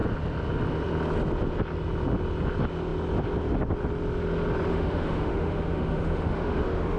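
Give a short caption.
Motorcycle engine running while riding, heard from on the bike, with wind noise over the microphone.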